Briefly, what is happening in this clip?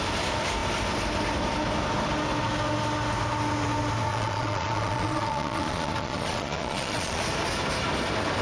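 Double-stack intermodal container cars rolling past close by: a loud, steady rumble of steel wheels on rail with clickety-clack from the rail joints. Thin squealing tones from the wheels run through it.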